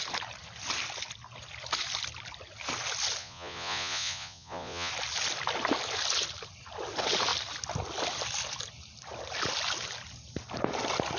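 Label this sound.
footsteps in water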